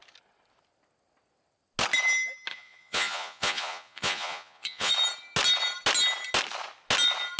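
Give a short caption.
Rapid gunfire.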